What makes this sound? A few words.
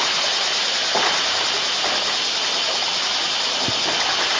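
cicada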